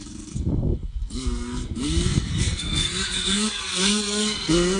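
Motorcycle engine running hard under throttle. Its pitch climbs and drops back several times as the rider shifts through the gears.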